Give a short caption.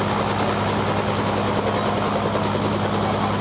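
Helicopter running steadily: a constant loud hum with two strong low tones and a fast, even pulsing from the rotor.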